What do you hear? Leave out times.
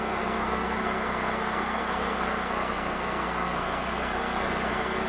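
Timber King 2000 bandsaw mill running steadily, its engine under load as the band blade cuts along a white willow log.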